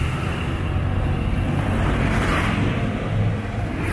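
Street traffic: a steady low engine hum, with a louder swell of noise about two seconds in and a short burst near the end.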